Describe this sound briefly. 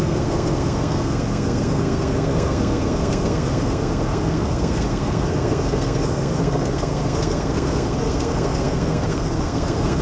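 Helicopter in flight: its engine and rotor make a steady, unbroken drone with a low hum.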